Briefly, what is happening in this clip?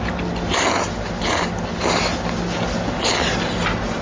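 Ramen noodles slurped in about five quick, hissing pulls.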